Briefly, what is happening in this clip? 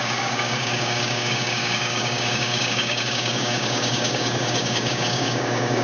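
Homemade wood lathe running with a steady motor hum while a cutting tool shaves the inside of a spinning green-wood bowl, a rough scraping and shaving noise. The cutting noise swells and eases as the tool is worked across the bowl.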